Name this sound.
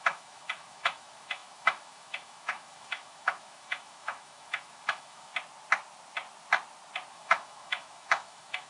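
clock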